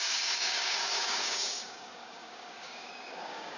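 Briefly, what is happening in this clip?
Laser cutting machine cutting aluminium sheet: a loud, steady hiss of assist gas jetting from the cutting head's nozzle.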